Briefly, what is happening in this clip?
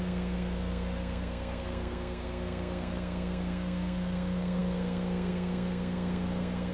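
Steady electrical hum with hiss, slowly swelling and fading a little in level.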